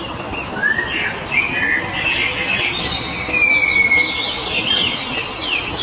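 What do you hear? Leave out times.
A chorus of several songbirds singing and chirping, with many quick, high, overlapping notes, over a steady background hiss.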